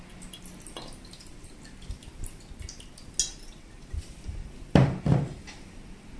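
Whisky poured from a bottle into a glass tumbler over ice, with scattered clinks and drips. Two louder dull knocks come a little after four and a half seconds in.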